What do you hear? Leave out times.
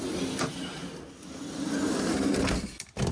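Rustling and knocking.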